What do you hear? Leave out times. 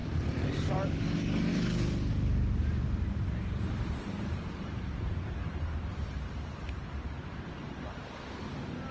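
City street traffic: vehicles running steadily.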